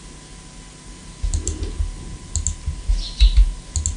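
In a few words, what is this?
computer mouse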